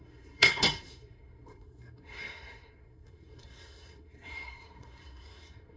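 Two sharp clacks in quick succession, a metal kitchen knife knocking down onto a granite countertop, followed by two softer handling noises as the halves of a cut jackfruit are moved.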